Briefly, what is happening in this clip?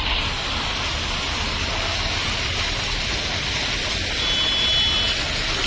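Steady street noise of vehicles moving on a wet, waterlogged road, a constant hiss with a low rumble underneath.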